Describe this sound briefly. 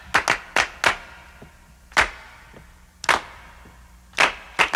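A series of about a dozen sharp percussive snaps, some in quick runs of two or three and some alone, with near quiet between them.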